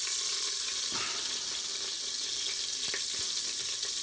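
Hot oil and pork drippings sizzling steadily in the Instant Pot's stainless inner pot on the sauté setting, with a few faint clicks.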